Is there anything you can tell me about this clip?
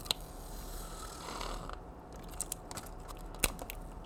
Sound effects > Objects / House appliances
A scotch tape dispenser pulling tape down and rip.